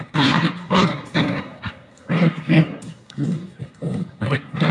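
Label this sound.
dog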